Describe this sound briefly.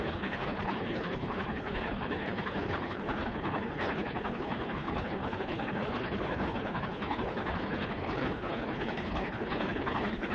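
A steam-hauled train running at speed, heard from an open carriage window behind BR Standard Class 7 'Britannia' Pacific 70013 Oliver Cromwell: a steady loud noise of wind, exhaust and wheels on rail. A few sharp clicks are char from the smokebox striking the camera.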